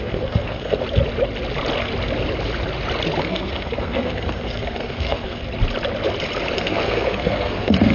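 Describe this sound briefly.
Water lapping and gurgling against a bass boat's hull, with a faint steady hum and a few knocks on the boat.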